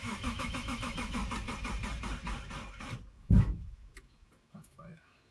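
Lexus IS200's 1G-FE inline-six cranked on the starter for about three seconds with an even pulsing, turning over but not firing: a weak battery and a Speeduino trigger angle set to zero, by the tuner's account. The cranking stops, and a single loud thump follows.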